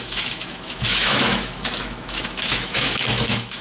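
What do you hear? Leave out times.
Cardboard shipping box being opened by hand: a knife cutting packing tape, tape tearing, and the cardboard flaps scraping and knocking. The sounds come in irregular sharp knocks and short rasps.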